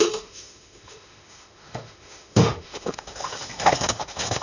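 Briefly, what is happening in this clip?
Sharp knocks and taps against a stainless steel pot as whipped egg whites are emptied into it from a plastic blender jug.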